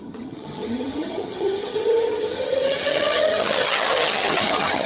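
A zipline trolley's pulleys rolling along the cable under a rider-carrying primary glider, making a whine that rises steadily in pitch as it gathers speed. This is followed by a loud rushing noise for a second or two as the glider reaches the end of the line and stops.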